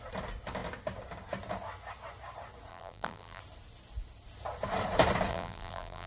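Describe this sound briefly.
Minced garlic sizzling in hot oil in a nonstick frying pan while a utensil stirs it and scrapes against the pan in many short strokes.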